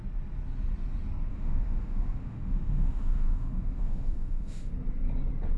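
Engine and road rumble heard inside the cabin of a Fiat Palio as it drives along a street.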